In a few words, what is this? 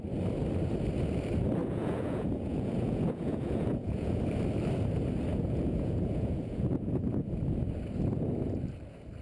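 wind noise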